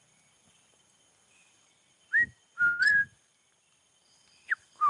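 A person whistling short bird-like calls to draw an answer: a rising note and a longer note that steps up in pitch about halfway through, then a short note and a downward-sliding note near the end.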